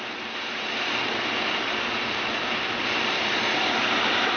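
Food processor motor running steadily at speed, mincing a carrot very fine; it is switched off and spins down near the end.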